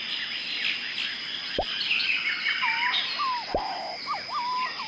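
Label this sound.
water drops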